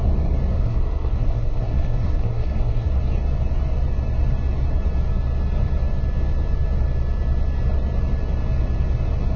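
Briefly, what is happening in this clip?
Helicopter in flight heard from inside the cabin: loud, steady engine and rotor noise with a deep low drone and a faint steady whine above it.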